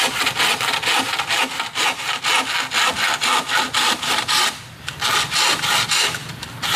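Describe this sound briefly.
Bow saw cutting through a green bamboo pole in several spells of quick back-and-forth strokes, with short pauses between.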